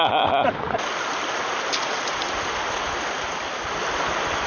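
Steady rush of a river's flowing water, a man's voice trailing off just before it in the first second.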